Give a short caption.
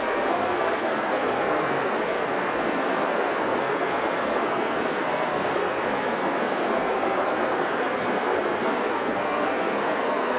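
A small rocky brook flowing over stones in a steady rush of water.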